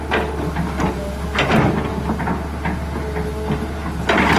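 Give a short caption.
Kobelco SK200 hydraulic excavator's diesel engine running steadily with a faint wavering whine while the bucket digs out a tree stump.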